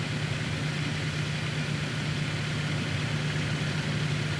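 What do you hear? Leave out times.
Steady low mechanical hum with a constant hiss over it, unchanging throughout, as heard on the live soundtrack of an old 8mm sound film.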